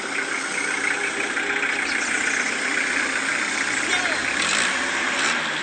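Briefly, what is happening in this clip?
A miniature model tractor's motor runs steadily as it hauls a loaded trailer.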